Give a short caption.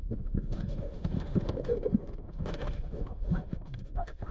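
Underwater sound picked up by a camera in its waterproof housing.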